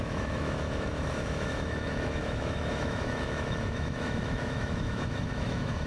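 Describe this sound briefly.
Yamaha Grizzly 660 ATV's single-cylinder four-stroke engine running steadily under way at cruising speed.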